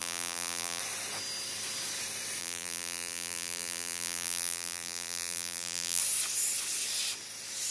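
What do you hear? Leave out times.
Vacuum cleaner running steadily on carpet, picking up bingo chips and fluff.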